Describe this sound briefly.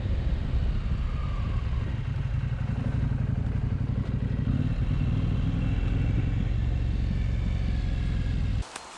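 KTM 790 Adventure R parallel-twin motorcycle under way, its engine under a steady rumble of riding wind.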